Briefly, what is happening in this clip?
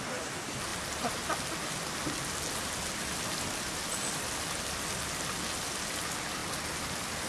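Chopped tomatoes and peppers sizzling on a hot iron sadj griddle, a steady hiss with a few light spatula scrapes.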